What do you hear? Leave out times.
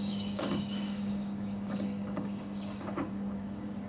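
A few faint clicks and snips of pliers working bare copper ground wire.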